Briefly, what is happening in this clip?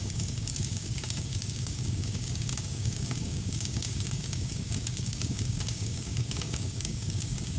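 Wood fire burning in a fireplace: damp logs give off a steady hiss, with frequent sharp crackles and pops over a low steady rumble.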